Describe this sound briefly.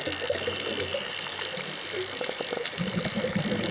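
Underwater sound of a scuba diver breathing.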